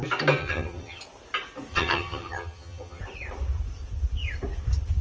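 A bird gives a few short falling calls among scattered clicks and knocks, with a low rumble in the second half.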